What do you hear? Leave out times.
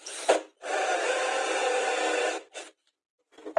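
Compact trim router spinning up and routing a shallow square recess in laminated chipboard.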